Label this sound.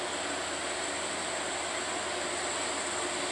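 truck engine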